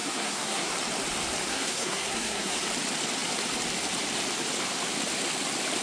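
Small rain-fed stream running over rocks down a wooded slope: a steady rush of water splashing over stones.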